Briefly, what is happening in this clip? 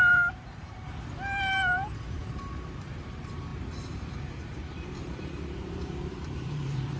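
Domestic cat meowing.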